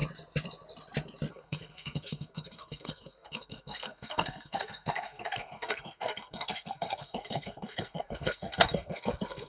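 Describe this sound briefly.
Vintage stationary engines running, with a clatter of sharp irregular knocks from their firing and the belt-driven pumps they work.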